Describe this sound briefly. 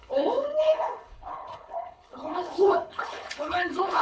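Voices talking in short bursts, with water moving in an above-ground pool.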